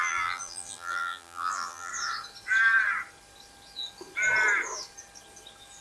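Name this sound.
crow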